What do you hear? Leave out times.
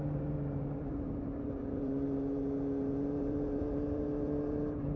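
2015 Kawasaki Z800's inline-four engine with an Akrapovic exhaust, heard on board while riding.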